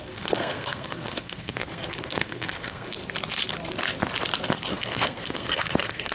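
Foil trading-card booster pack wrapper being crinkled and torn open by hand: a dense run of sharp, irregular crackles with a few louder tearing rustles.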